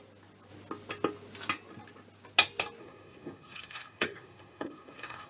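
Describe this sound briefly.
Torque wrench on the crankcase bolts of an MBK Spirit scooter engine: irregular sharp metallic clicks and clinks as the wrench is worked bolt by bolt. The wrench's clicks mark the 13 N·m tightening torque being reached.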